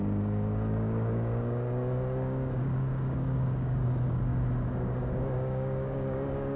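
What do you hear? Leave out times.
Sport motorcycle engine pulling through the gears.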